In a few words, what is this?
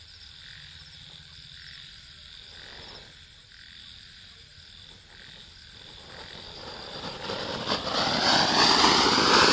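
fountain firework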